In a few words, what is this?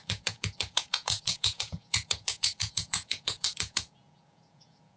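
building bricks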